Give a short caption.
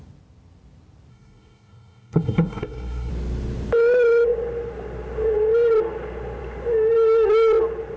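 Recorded humpback whale bubble-net feeding call played back loud.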